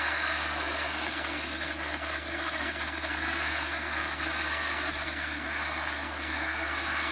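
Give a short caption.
Thermal-lance oxygen cutting into a solid steel shaft: a loud, steady rushing hiss of the oxygen jet burning through molten steel, with a steady low hum underneath.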